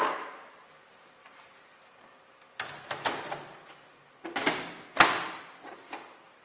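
Cover panel of a Dell desktop computer case being handled: a sliding scrape as it is picked up, a clatter of clicks as it is set onto the case's hinges, then it is swung down and latched shut with a sharp snapping click, followed by a couple of lighter clicks.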